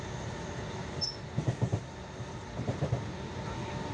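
Mumbai suburban local train running at speed, heard from inside a crowded coach with open doors: steady rumble of the wheels on the rails, with quick runs of clattering knocks about one and a half seconds in and again about three seconds in.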